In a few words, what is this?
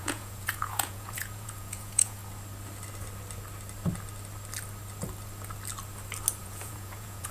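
chewing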